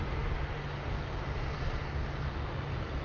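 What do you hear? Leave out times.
Airbus A321-231's IAE V2500 turbofans whining at low power while the airliner taxis after landing. A high whine over a steady roar slowly drops in pitch, and the sound fades gradually as the aircraft moves on.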